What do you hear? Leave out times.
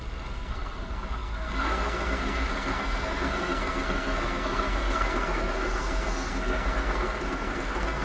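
WM210V variable-speed bench lathe running, its spindle turning a threaded rod in the four-jaw chuck, with a Delrin lead nut held on the spinning screw.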